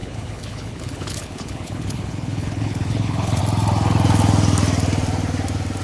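A motor vehicle engine passing by, growing louder to a peak about three and a half seconds in and then fading away.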